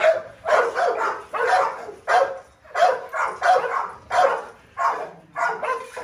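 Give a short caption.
Several kennelled dogs barking and yelping over and over at feeding time.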